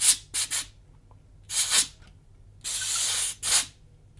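Canned compressed air blown through a straw nozzle in a series of short hissing blasts, dusting out an opened floppy drive mechanism. There are about six short blasts, with one longer one about three seconds in.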